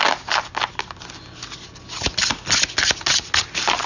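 An Animal Totem Tarot deck being shuffled by hand: an irregular run of short snaps and clicks as the cards are slid and tapped between the hands, the sharpest about a quarter second in.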